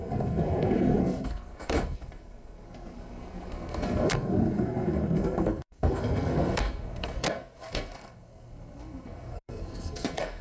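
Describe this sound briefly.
Skateboard wheels rolling on concrete.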